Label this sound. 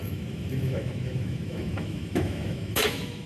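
metal parts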